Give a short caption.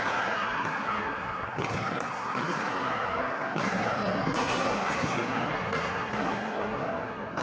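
Ball hockey play on a hardwood gym floor.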